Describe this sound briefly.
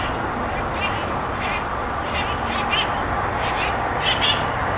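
Wild conures (red-masked parakeets) calling.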